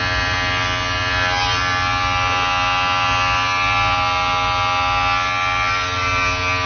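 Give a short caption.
Electric hair clipper running steadily with a constant motor buzz while cutting hair.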